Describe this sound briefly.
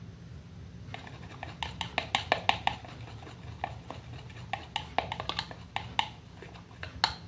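Metal palette knife scraping and tapping against the wells of a plastic paint palette while mixing acrylic paint: scattered sharp clicks.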